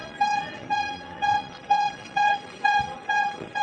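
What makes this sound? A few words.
horn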